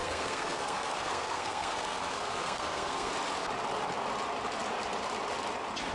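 Electric model train running along metal track: a steady whirring of the motor and wheels on the rails. About five and a half seconds in, a regular clicking and low pulsing joins it.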